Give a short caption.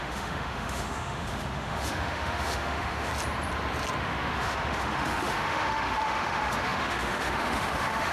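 Road traffic: a steady rush and low rumble of passing cars.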